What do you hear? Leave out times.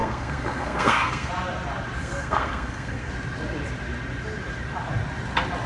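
Iron weight plates being loaded onto a leg press sled, with a series of sharp metal clanks.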